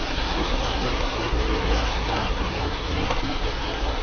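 Boeing 737-800 flight deck noise while rolling along the runway on the ground: a steady low rumble from the wheels and airframe, under a steady hum from the engines and aircraft systems.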